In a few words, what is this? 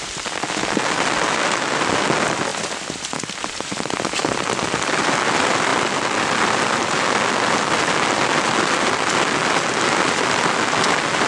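rain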